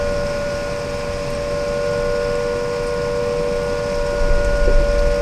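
Fire station siren sounding a steady two-note chord without rising or falling, with a brief low rumble about four seconds in. The siren has been left sounding continuously since a lightning strike, which the recordist takes as a sign that the station itself was hit by lightning.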